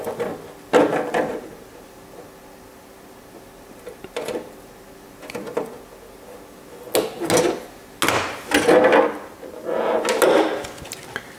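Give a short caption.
Curved scissors cutting through a clear polycarbonate RC car body shell: irregular sharp snips and crackles as the stiff plastic is cut and flexed.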